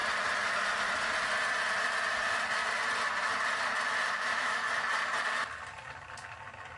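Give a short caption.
3D-printed turbocharger-style blower with its impeller geared up from a small electric motor, running at full power with a loud, steady whir of rushing air.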